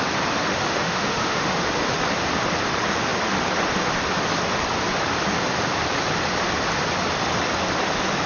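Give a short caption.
Steady rushing of running water.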